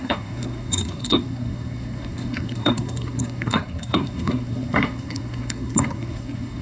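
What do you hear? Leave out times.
Cats crunching dry cat treats, with irregular sharp crunches and clinks as treats and teeth knock against ceramic saucers. Some clinks ring briefly.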